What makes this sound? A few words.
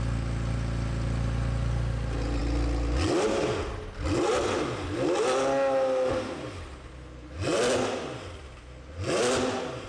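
car engine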